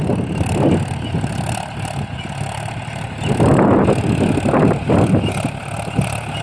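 Farm tractor's diesel engine running steadily while it pulls a seed drill through a field, with a louder rush of noise about four seconds in and a smaller one a second later.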